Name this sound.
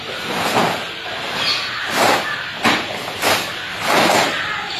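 karate kata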